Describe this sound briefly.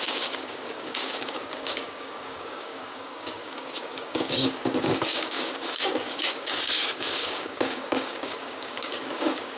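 Sheets of paper rustling and crinkling as they are folded and creased by hand into a paper plane: a run of short, sharp scrapes and crackles.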